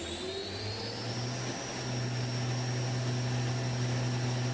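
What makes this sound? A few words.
CNC spindle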